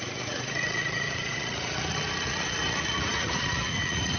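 Motorcycle engine running at low road speed, a steady hum that turns rougher and a little louder from about two seconds in as the bike rides over a rough dirt track.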